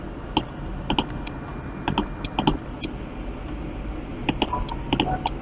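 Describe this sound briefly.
Computer keyboard typing and mouse clicks.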